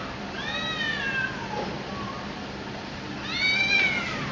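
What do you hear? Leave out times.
Cats in a territorial standoff, one yowling three long drawn-out calls that rise and fall in pitch.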